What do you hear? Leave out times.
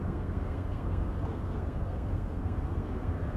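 Steady low rumble of ships' diesel engines idling in the harbor, from the tugboats standing alongside the frigate, with a few faint short chirps over it.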